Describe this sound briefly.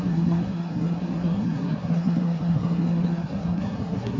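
A steady low hum.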